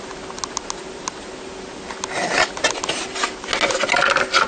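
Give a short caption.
Technics SL-5 linear-tracking turntable running, a faint steady hum under light scattered mechanical clicks.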